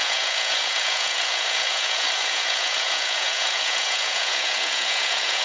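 Electric jigsaw running at full speed with no load, its blade stroking in the air with a steady, loud motor whine. It is switched off near the end and the sound dies away quickly.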